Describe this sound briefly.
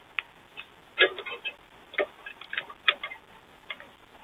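A European goldfinch pecking at sunflower hearts on a plastic feeder tray: irregular sharp clicks and taps, some single and some in quick clusters of three or four.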